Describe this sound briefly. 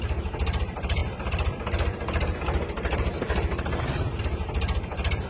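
Diesel tractor engine running with a fast, even chug, starting abruptly and carrying on steadily.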